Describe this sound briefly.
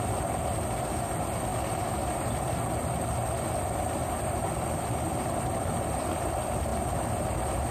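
Chicken pieces cooking in a pan on the stove, giving a steady, even rushing noise with no separate pops or crackles.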